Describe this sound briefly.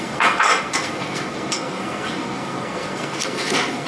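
A small ceramic bowl and a metal spoon clinking.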